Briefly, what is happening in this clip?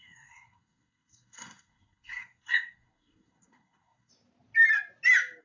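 Junglefowl calls: short, sharp notes in quick groups of three or four.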